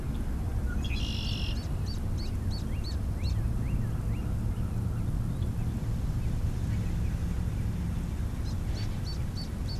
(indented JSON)
{
  "title": "East Bay Park, Traverse City, MI, USA - Water's Edge (East Bay Park)",
  "date": "2014-06-27 17:15:00",
  "description": "Facing East Arm, Grand Traverse Bay. Small waterfowl in the distance; one passes closely. Red-winged blackbird at right, middle-distance. Recorded about three feet from the water, while atop a platform made from wooden pallets. Recorded on a Tuesday following Memorial Day weekend. Stereo mic (Audio-Technica, AT-822), recorded via Sony MD (MZ-NF810).",
  "latitude": "44.76",
  "longitude": "-85.58",
  "altitude": "175",
  "timezone": "America/Detroit"
}